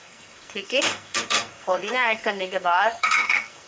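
Silicone spatula stirring minced-meat curry in an aluminium pot, knocking sharply against the pot a few times about a second in.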